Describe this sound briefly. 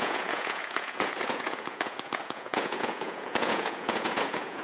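Fireworks and firecrackers going off in a dense, unbroken barrage.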